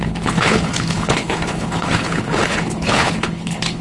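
Plastic shipping mailer crinkling and rustling in irregular bursts as it is cut open with scissors and a small card package is pulled out of it.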